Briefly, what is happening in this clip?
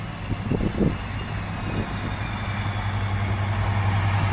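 Diesel railcar (erixx Alstom Coradia LINT) running past on the track.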